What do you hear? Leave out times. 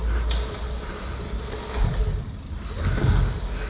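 Dirt jump bike rolling.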